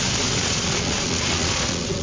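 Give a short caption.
Garlic fried rice sizzling on a hot steel teppanyaki griddle.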